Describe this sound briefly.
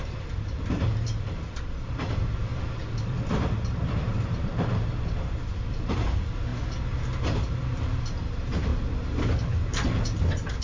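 JR Kiha 120 diesel railcar running, heard from inside the car: a low engine drone with frequent clicks and knocks from the wheels and track.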